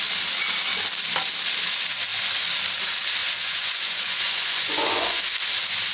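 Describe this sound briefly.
Chopped onions, green chilli, curry leaves and coriander sizzling steadily in hot oil in a nonstick pan while being sautéed, with a wooden spatula scraping and tapping the pan now and then.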